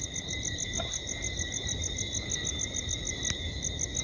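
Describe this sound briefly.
Nighttime chorus of calling animals: a dense, steady high trilling in several layered pitches, with a few faint knocks.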